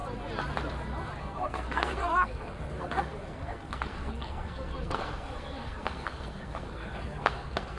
Baishatun, 苗栗縣通霄鎮 - Mazu Pilgrimage activity
Firecrackers and fireworks, Many people gathered in the street, Baishatun Matsu Pilgrimage Procession, Mazu Pilgrimage activity
Tongxiao Township, Miaoli County, Taiwan, 9 March, ~10:00